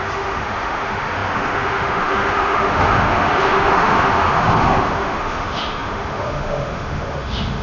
Rijeka, Neverin
world listening day
Rijeka, Croatia, July 2010